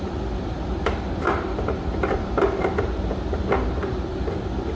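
Plastic parts of a coffee grinder being fitted back together and turned toward the locked position: irregular light clicks and knocks, about seven or eight, over a steady low hum.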